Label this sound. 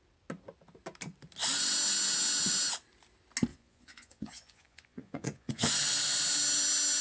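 power drill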